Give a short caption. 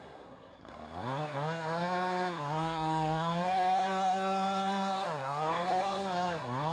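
Two-stroke chainsaw cutting through a tree limb.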